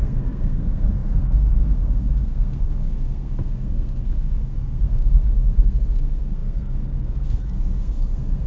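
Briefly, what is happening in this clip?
Car driving on a road, heard from inside the car: a steady low engine and road rumble.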